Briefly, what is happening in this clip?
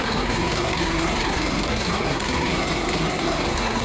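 Diesel engine of a Scania N310UA articulated bus running steadily, heard inside the cabin from the back seat near the rear-mounted engine.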